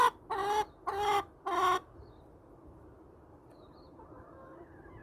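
Chicken calling: a long drawn-out squawk ends right at the start, followed by three short squawks about half a second apart.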